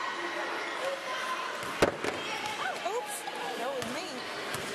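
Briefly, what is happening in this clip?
Spectators talking and calling out in a gymnasium while a basketball bounces on the court floor.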